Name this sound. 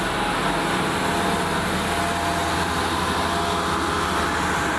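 electric motor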